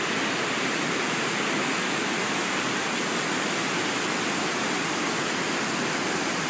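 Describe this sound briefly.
Steady rushing of a whitewater cascade on a mountain river, heard close. A fainter rush opens it.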